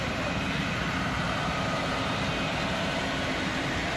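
Farm tractor engine running steadily at low speed as the tractor passes close by, pulling a hay wagon.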